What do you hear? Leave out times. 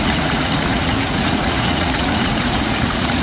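Whole fish deep-frying in hot oil in a wok, a dense steady sizzle and crackle.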